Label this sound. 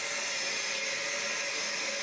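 faucet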